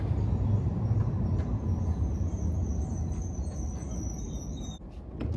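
Light-rail train pulling into an underground station and braking to a stop: a loud running rumble that fades as it slows, with a high squeal from about one and a half seconds in that cuts off suddenly as the train halts. A few sharp knocks follow near the end.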